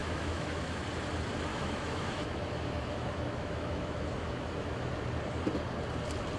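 Steady engine drone: a low hum under an even wash of noise, unchanging in level.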